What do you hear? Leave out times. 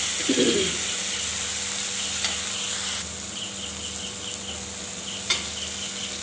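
Tomato and spice masala sizzling in oil in a metal kadhai while being stirred with a slotted metal spatula, with a few clicks of the spatula against the pan.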